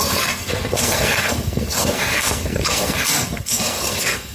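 Hands tossing spice-coated paneer cubes and capsicum pieces in a metal pot to marinate them: repeated rustling, scraping strokes of food against the metal, about two or three a second.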